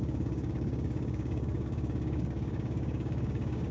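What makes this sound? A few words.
engine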